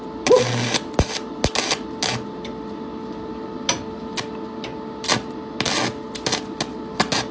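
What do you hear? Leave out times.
Arc welding with a screwdriver clamped in a stick welder's electrode holder as the electrode.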